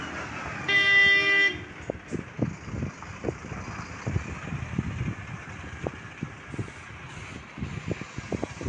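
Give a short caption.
Vehicles passing on a wet, potholed road.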